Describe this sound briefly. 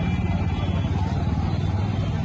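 Busy road traffic: motorcycles and cars running past in a steady rumble.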